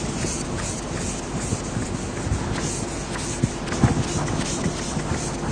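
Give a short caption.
A blackboard duster rubbing chalk off a chalkboard in rapid, even back-and-forth strokes, with a steady low hum beneath.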